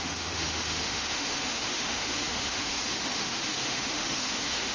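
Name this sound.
rain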